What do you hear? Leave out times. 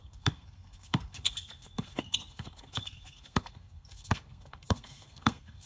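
Basketball being dribbled on an outdoor hard court.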